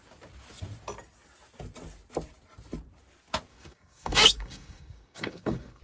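Rustling of a jacket being handled and hung on a wooden wall peg, with scattered clicks and knocks. A louder knock comes about four seconds in and a low thump near the end.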